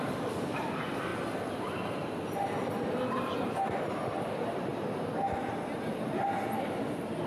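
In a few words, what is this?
dog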